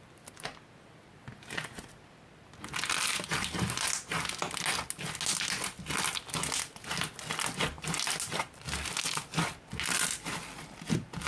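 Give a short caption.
Crunchy slime with small beads mixed in, kneaded, squeezed and pressed by hand, giving rapid crackling clicks and pops.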